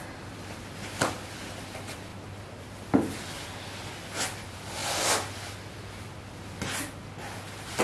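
Soft, scattered knocks and rustles of a person shifting hands, knees and legs on a rubber yoga mat during floor stretches, a handful of separate light thumps with a couple of brief soft swishes between them.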